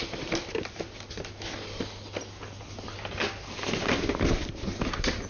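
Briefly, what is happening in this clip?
A stroller seat unit being fitted back onto its frame: the fabric canopy rustles and plastic parts click as the seat is lowered and latched in.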